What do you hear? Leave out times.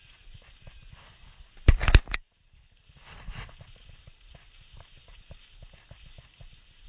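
Skis sliding and scraping over packed snow on a downhill run, with wind rumbling on the camera's microphone.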